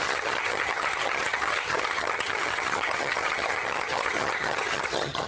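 Small audience applauding, a dense patter of hand claps that dies away near the end.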